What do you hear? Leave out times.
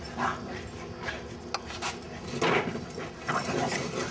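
Two dogs playing rough.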